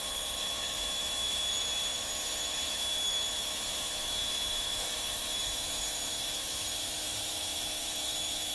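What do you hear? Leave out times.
Steady mechanical hum with several fixed tones and a high hiss, unchanging throughout.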